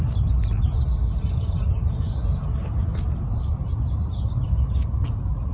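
Small birds chirping faintly here and there over a steady low rumble on the microphone.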